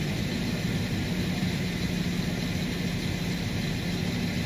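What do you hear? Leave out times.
Northern Ireland Railways Class 4000 diesel multiple unit pulling into the platform.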